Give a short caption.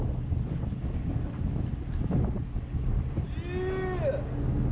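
A commercial fishing boat's engine running with a steady low hum, with wind rushing on the microphone.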